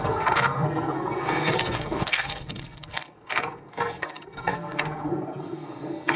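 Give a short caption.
Underwater water noise and bubbling picked up by a submerged camera, with scattered clicks and knocks.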